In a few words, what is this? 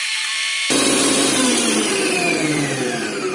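food processor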